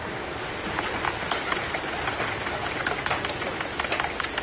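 Scattered light clicks and taps at an uneven pace over a steady faint hiss, starting about a second in.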